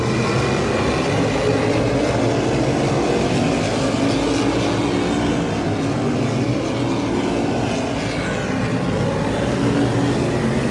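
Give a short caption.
A pack of V8 modified race cars running at racing speed, several engines heard together, their pitch rising and falling as the cars go round the oval.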